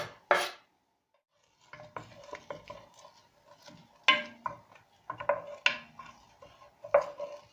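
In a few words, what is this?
wooden spoon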